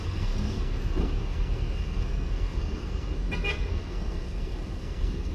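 Steady low rumble of street traffic, with a short car-horn toot about three and a half seconds in.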